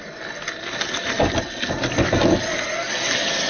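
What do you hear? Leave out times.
1/10-scale RGT EX86190 LC76 RC crawler's 550 motor and gearbox whining as it drives, the pitch rising and falling with the throttle.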